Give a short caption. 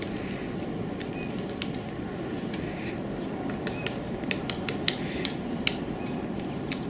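Woodpecker pecking at tree bark: irregular sharp taps, a few loud ones, over a steady low rumble of background noise.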